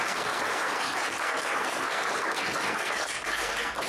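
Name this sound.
applause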